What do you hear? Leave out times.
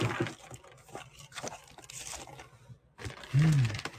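Paper takeout bag rustling and crinkling as it is opened and its contents handled.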